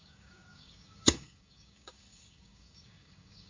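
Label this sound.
digging tool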